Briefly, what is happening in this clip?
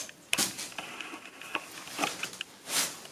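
Paper cracker tubes and plastic hexagonal chakra wheel frames handled and fitted together by hand: scattered light clicks, knocks and rustles.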